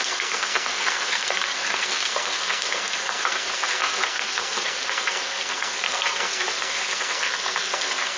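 Batter-coated chicken strips deep-frying in hot oil in a pan: a steady crackling sizzle.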